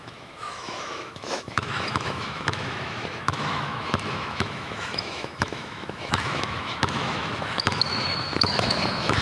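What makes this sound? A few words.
basketball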